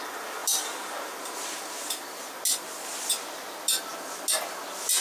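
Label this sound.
clicks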